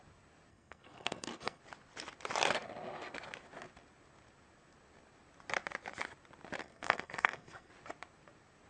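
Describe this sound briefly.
Clear plastic blister cover and paper backing card being handled and worked open by hand.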